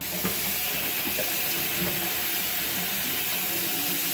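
Tap water running in a stream onto an 8-inch telescope primary mirror and splashing into a stainless steel sink. It is a steady, loud hiss that starts abruptly just after the beginning.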